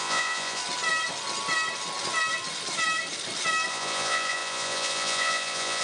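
Horn toots repeating in a steady rhythm, about three every two seconds, over a held lower tone.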